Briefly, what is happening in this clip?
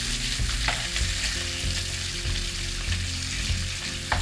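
Pork back ribs searing in butter and olive oil in a nonstick frying pan, a steady sizzle as their surfaces brown.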